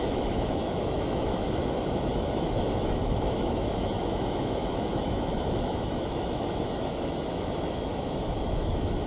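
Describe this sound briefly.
Ocean surf breaking and washing over a rock ledge.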